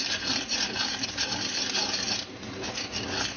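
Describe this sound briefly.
Metal spoon stirring thick oatmeal with banana in a stainless steel saucepan, a continuous rapid scraping against the pot.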